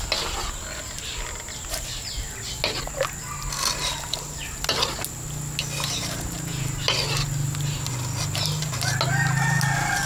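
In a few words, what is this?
chicken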